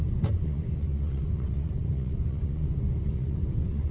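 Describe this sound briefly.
Airliner cabin noise as the plane taxis after landing.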